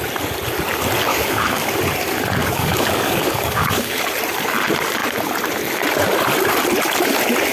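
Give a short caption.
Small waves lapping and splashing against shoreline rocks, an uneven patter of little splashes.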